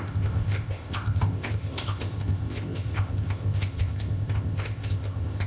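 Irregular sharp metal clicks and knocks, several a second, from hand work on a backhoe loader's gearbox hanging on a hoist chain, over a steady low hum.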